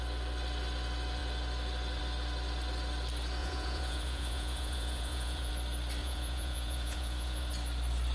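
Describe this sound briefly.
Vertical milling machine running with a boring head cutting a bearing bore in a metal block: a steady motor hum.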